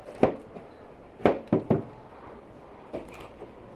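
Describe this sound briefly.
Knives chopping carrots and cabbage on wooden cutting boards.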